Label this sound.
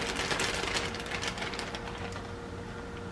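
plastic bag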